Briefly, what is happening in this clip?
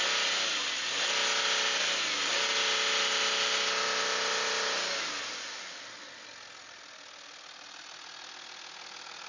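Stage-2-tuned Audi A6 C6 3.0 TDI V6 turbodiesel being revved a few times, its pitch rising and falling, with a high turbo whistle following the revs.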